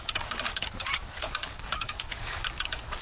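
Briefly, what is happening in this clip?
Hand-lever ratcheting come-along being cranked, its pawl clicking rapidly in runs of clicks with the strokes of the handle. It is drawing static climbing rope up to several hundred pounds of tension.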